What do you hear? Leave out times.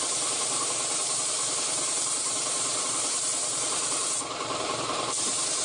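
3M Performance gravity-feed spray gun hissing steadily as clear coat is sprayed onto a bumper, over a steady machine hum.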